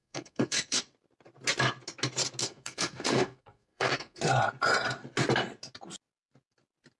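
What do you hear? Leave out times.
Hands handling an opened plastic power strip and its wires.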